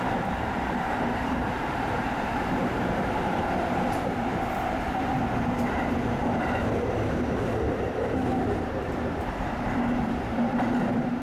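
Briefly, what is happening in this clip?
Tsukuba Express electric commuter train running along the line, heard from inside the cab.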